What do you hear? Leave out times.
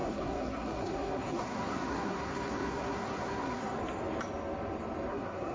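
LZMT CW6280D lathe boring the inside of a large steel tube end with a Monkula anti-vibration boring bar: steady machine running and metal-cutting noise. The sound shifts abruptly several times.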